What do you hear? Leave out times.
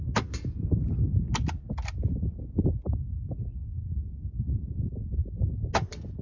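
Gamo Arrow .22 PCP air rifle with a shrouded barrel being fired in a string.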